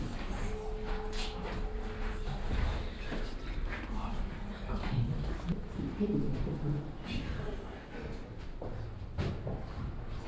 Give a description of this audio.
In the evening. Walking on the gravel path to the abbey church accompanied by some other visitors. Clervaux, Abtei St. Mauritius, Kiesweg, Am Abend. Auf dem Kiesweg zur Abteikirche laufend, begleitet von einigen Besuchern. Clervaux, abbaye Saint-Maurice, chemin en graviers, Le soir. Marche sur le chemin en gravier vers l’église de l’abbaye, accompagné de quelques visit, Project - Klangraum Our - topographic field recordings, sound objects and social ambiences